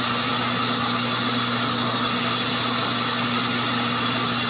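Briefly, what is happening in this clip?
Grizzly G9972Z metal lathe running, a twist drill in the tailstock chuck boring into a spinning brass part.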